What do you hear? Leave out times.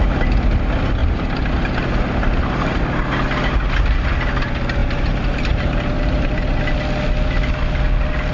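M4 Sherman tank driving slowly across grass: its engine runs steadily under the noise of its steel tracks, with a faint thin whine over it.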